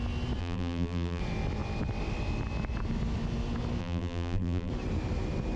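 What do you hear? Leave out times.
Road vehicle engine running at speed under steady rushing wind on the microphone.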